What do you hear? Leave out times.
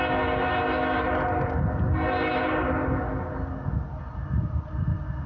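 CSX freight locomotive's air horn sounding a chord from down the line.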